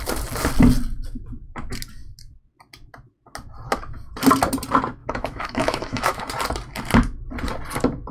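Plastic shrink wrap crinkling as it is peeled off a cardboard hobby box of trading cards, then foil card packs rustling and clicking as they are pulled from the box. The handling comes as irregular small crackles and clicks, with a short pause about three seconds in.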